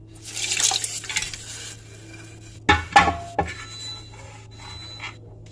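A steel ladle clanks three times against an aluminium pressure cooker in quick succession; the middle strike is the loudest and rings briefly. Before that there is a second of scraping or stirring noise.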